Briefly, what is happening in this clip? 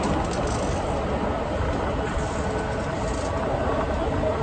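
Keikyu 1000-series electric train running at speed, heard from inside the front car: steady rumble of wheels on rail.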